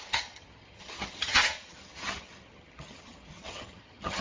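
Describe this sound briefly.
Clear plastic packaging crinkling and rustling as a metal rear bicycle rack and its parts are handled and unwrapped, with irregular sharp clinks and knocks of the metal parts.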